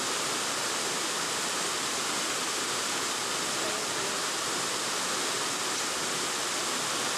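A steady, even rushing noise like running water, unchanging throughout.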